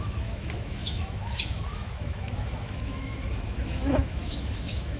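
Outdoor ambience: a steady low rumble with several short, high chirps that fall in pitch. A single soft knock comes about four seconds in.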